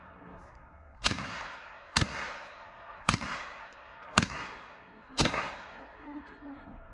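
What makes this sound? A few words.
rifle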